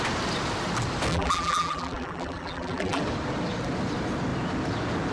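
Parking-lot traffic noise with clicks and knocks from a minivan's door being handled, and a short beep about a second in.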